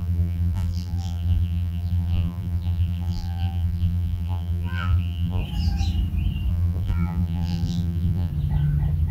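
Small birds chirping and twittering on and off, over a steady low hum.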